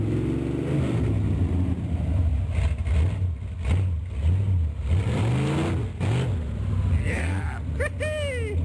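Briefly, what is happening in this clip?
A Chevrolet gasser's engine running with a heavy, loud rumble.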